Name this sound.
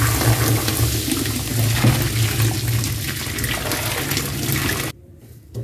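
pouring water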